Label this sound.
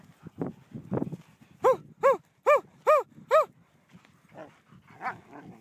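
dog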